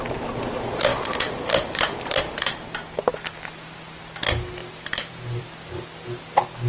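Sierra Victorian Copy ceiling fan's motor humming steadily, the hum dying away about half a second in. A quick run of about six sharp clicks follows, then a few scattered clicks, and a faint, unevenly pulsing low hum comes in about halfway through.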